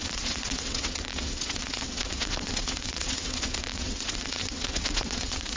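Crackling static: irregular sharp clicks and pops over a steady hiss, with a faint low hum underneath.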